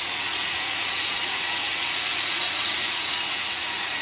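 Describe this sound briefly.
Homemade band sawmill cutting a teak log: a steady noise of the blade running through the wood.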